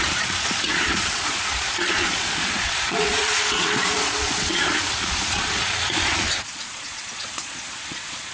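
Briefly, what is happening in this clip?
Metal spatula scraping and turning whole shell-on prawns in a wok of sizzling garlic oil, in quick repeated strokes.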